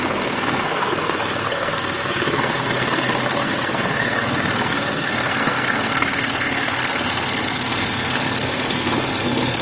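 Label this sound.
woodworking machine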